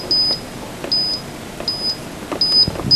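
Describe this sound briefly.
Toro EVOLUTION irrigation controller's keypad beeping at each button press as the latitude value is stepped with the arrow keys: about eight short, high, identical beeps at irregular intervals.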